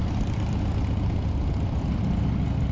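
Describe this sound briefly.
Harley-Davidson V-twin motorcycle engine running on the road, with wind noise rushing over the microphone.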